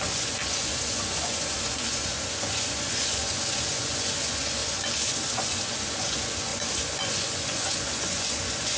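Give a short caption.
Ground beef and chopped onion sizzling in hot oil in a frying pan while being stirred with a spatula, a steady high hiss with scattered light clicks of the spatula against the pan.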